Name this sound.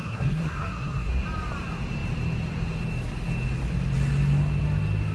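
motorcycle engine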